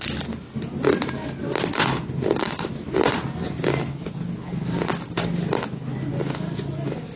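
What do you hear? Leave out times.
Slate pencil chips being bitten and chewed close to the microphone.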